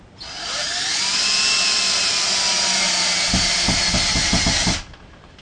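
Cordless screw gun driving a screw up into the ceiling. The motor whine rises as it spins up, then runs steadily, with a quick run of knocks near the end before it stops abruptly.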